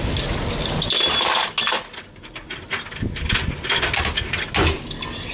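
Metal clinks and clatter of valve springs and retainers being compressed and pulled off a KIA L6 engine's cylinder head with a lever-type valve spring compressor. A loud clatter comes about half a second in, then a run of lighter clinks and another sharp one near the end.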